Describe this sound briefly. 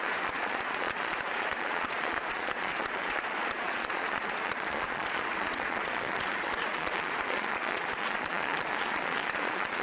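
Theatre audience applauding steadily: a dense, even clapping that holds at one level.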